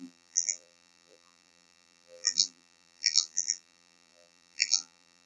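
Computer mouse buttons clicking: about five short, sharp clicks, most in quick press-and-release pairs, spread over a few seconds against near silence. They come as a right-click context menu is opened and Paste is chosen.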